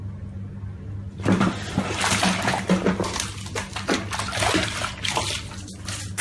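A cat falling into a foamy bath and thrashing in the water: a sudden splash about a second in, then repeated splashing and sloshing for about five seconds.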